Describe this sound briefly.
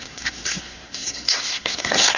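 Close-miked crinkling and tearing of paper sleeves being pulled off wafer ice cream cones, in several bursts, with small crackles and clicks from handling in between.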